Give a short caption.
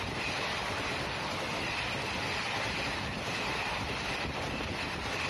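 Indian Railways express train running through a station at speed: a loud, steady rush of coaches and wheels on the rails, with wind buffeting the microphone.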